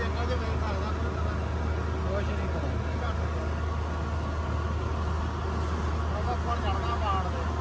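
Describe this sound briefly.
Combine harvester's diesel engine running under way on the road, a steady low drone heard from the driver's seat.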